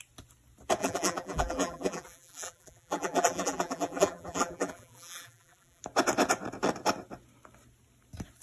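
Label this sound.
lottery ticket scratching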